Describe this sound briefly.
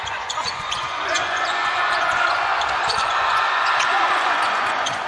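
Live court sound of an indoor basketball game: a basketball bouncing on the hardwood floor, with repeated sharp knocks over shouting voices and hall noise.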